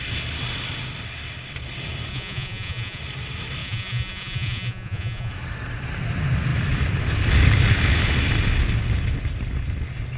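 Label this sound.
wind noise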